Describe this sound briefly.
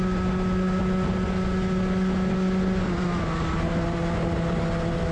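Onboard sound of a Rotax two-stroke kart engine at racing speed.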